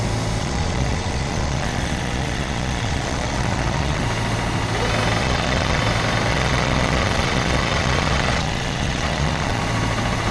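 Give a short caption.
Yanmar VIO33-6 mini excavator's three-cylinder diesel engine running steadily while the boom, bucket and upper structure are worked, with a hydraulic hiss that rises in stretches. A few sharp metallic clanks.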